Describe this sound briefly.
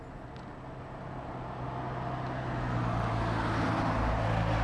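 A car passing by.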